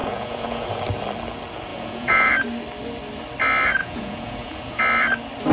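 NOAA weather alert radio beeping: three short, identical high beeps about a second and a half apart.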